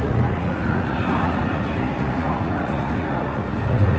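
Speedboat engines running at speed in a film's boat-chase soundtrack, a steady dense engine-and-spray noise, mixed with voices.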